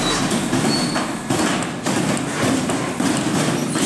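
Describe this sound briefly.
Steady clattering din of wire-mesh panel factory machinery, full of sharp, irregular metallic clicks.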